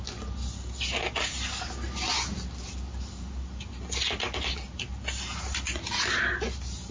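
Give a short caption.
Pages of a large photobook being turned by hand.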